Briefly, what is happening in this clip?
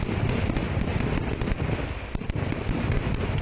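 Kerala temple fireworks (vedikkettu) going off in a rapid, dense string of loud firecracker bangs.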